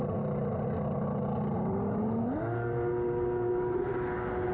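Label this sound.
jet ski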